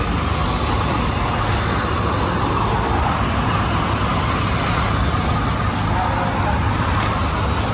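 Steady outdoor rumble with a hiss over it, from distant road traffic and the open air around a motorway fuel station.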